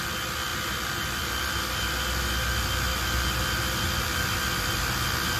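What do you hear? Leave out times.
Creality Falcon 2 diode laser cutter with a 40 W head, running a cutting pass through 10 mm bamboo: a steady whirring hiss from its fans and air assist.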